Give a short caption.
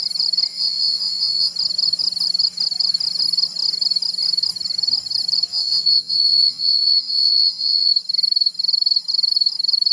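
A dense insect chorus.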